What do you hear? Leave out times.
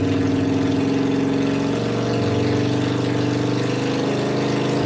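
1998 Honda Shadow 750's V-twin engine running steadily, its pitch shifting a couple of times.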